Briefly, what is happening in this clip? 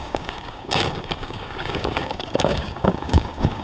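Rustling and creaking of a backpack and its strapped-on sleeping mat being handled and lifted.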